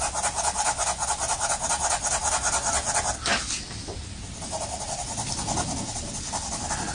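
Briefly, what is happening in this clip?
Graphite pencil shading on drawing paper: faint, quick back-and-forth scratching strokes that run steadily.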